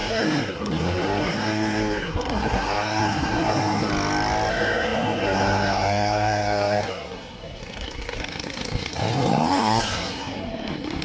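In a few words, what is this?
leaf blower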